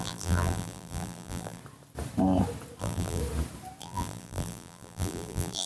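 A baby monkey's short calls, the clearest a brief pitched cry about two seconds in, over soft knocks and rustling of handling close to the microphone.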